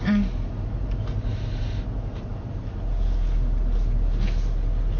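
Car cabin noise: a steady low rumble of engine and road noise that gets louder about two and a half seconds in.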